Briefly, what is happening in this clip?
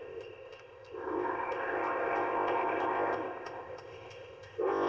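Amtrak passenger locomotive horn sounding the grade-crossing signal: long, long, short, long.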